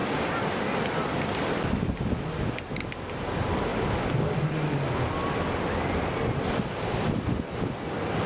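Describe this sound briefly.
Ocean surf breaking along the beach, a steady rushing wash of noise, mixed with wind buffeting the microphone.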